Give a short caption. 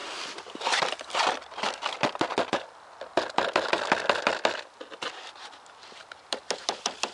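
Crunching and rustling handling noises and a quick run of ticks.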